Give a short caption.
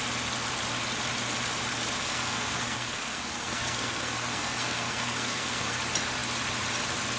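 Garden pond waterfall: water splashing and trickling steadily over stacked rocks into the pond, with a steady low hum underneath.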